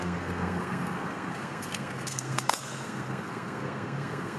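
A few light clicks and taps from hands handling tools against a PVC skirting board, the sharpest about two and a half seconds in, over a steady background hum.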